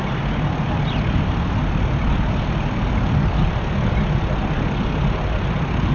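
Steady wind rumble on the microphone of a camera riding on a moving electric bike, with an even hiss from the tyres rolling on the paved path.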